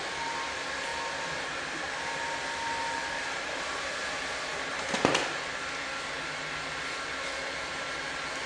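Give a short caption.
Steady hiss of a small electric blower running without a break.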